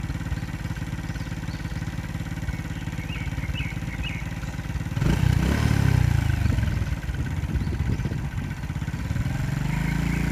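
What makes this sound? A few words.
rumble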